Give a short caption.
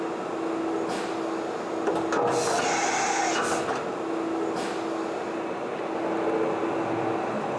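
JMT CNC plate drilling machine running its program just after start: a steady pulsing hum over machine noise.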